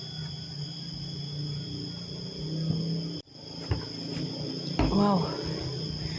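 Steady high-pitched insect chorus with a few knocks of footsteps on wooden stairs and planks. About five seconds in, a sharper knock on the wood and a short vocal sound.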